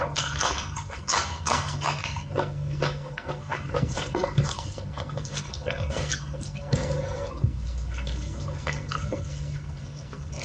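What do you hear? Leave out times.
Close-miked wet chewing, lip smacks and mouth clicks of a person eating soft bhuna khichuri rice and chicken curry by hand.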